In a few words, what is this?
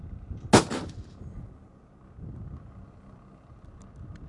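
rifle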